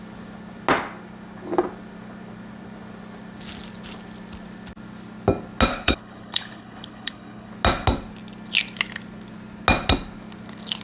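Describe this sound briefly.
Kitchen utensils and bowls knocking and clinking during food preparation.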